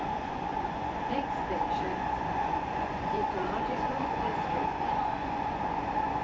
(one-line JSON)
{"title": "Zuoying District, Kaohsiung - inside the Trains", "date": "2012-02-25 17:17:00", "description": "from Kaohsiung Arena Station to Ecological District Station, Sony ECM-MS907, Sony Hi-MD MZ-RH1", "latitude": "22.67", "longitude": "120.30", "altitude": "13", "timezone": "Asia/Taipei"}